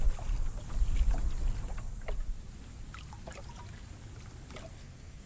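Wind buffeting the microphone over water lapping and slapping against a bass boat's hull. The wind rumble dies down about halfway through, leaving soft lapping and small splashes.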